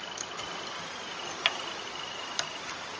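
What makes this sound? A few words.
whip finish tool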